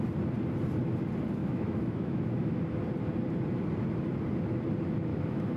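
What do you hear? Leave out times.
Cabin noise inside a Boeing 737-800 descending on approach: the CFM56-7B turbofans' steady hum with a few constant tones over loud, even rushing airflow, heard at a window seat over the wing.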